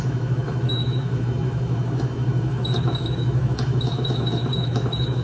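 Electric pressure cooker's control panel beeping with each button press as its timer is set: a series of short, high beeps from about half a second in, over a steady low hum.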